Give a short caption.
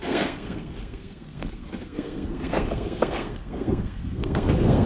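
Wind buffeting an action camera's microphone, together with a snowboard running through deep powder snow.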